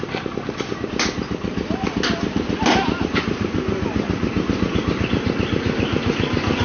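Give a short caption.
An engine running steadily, its fast, even firing pulses underlying everything.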